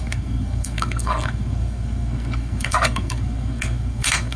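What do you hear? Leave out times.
Irregular clicks, taps and a few soft thumps of a smartphone being handled on a silicone repair mat as rubber bands are stretched around it to clamp the newly fitted screen, over a steady low hum.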